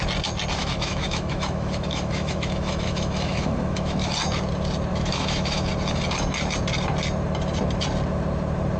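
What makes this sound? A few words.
scrub brush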